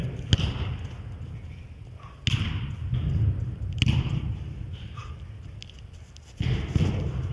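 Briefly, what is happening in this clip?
Soccer ball being struck and controlled on artificial turf.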